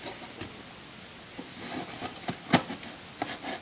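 Small knife cutting into a white Priority Mail shipping box: faint, scattered scratches and clicks of the blade on the package, the sharpest about two and three-quarter seconds in.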